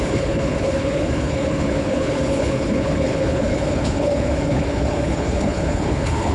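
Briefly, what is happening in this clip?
Cabin noise of an SMRT C151C metro train running at speed: a steady rumble of wheels on rails with a faint hum.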